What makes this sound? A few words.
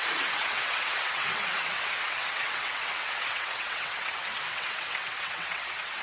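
audience applause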